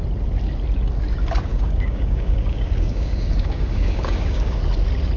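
Steady low rumble of wind buffeting an action camera's microphone, with no clear single event standing out.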